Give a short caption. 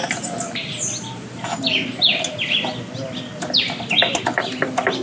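Birds chirping and singing in the background, with scattered clicks and knocks as a plastic engine timing belt cover and its bolts are handled and fitted by hand.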